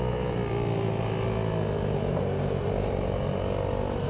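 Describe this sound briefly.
Pit bike engine running hard under way.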